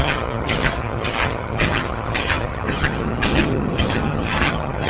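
Footsteps through wet snow and slush, about two steps a second.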